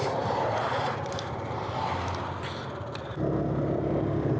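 Wind rush over the rider's microphone and the Sym Cruisym 300 scooter's single-cylinder engine while riding, getting louder about three and a half seconds in.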